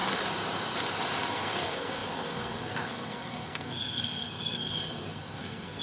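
Steady high insect buzzing over a low hiss, with a few faint clicks and, about four seconds in, two short high chirps.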